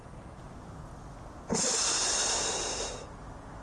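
A person's loud breath through the nose close to the microphone: it starts suddenly nearly two seconds in and fades out over about a second and a half.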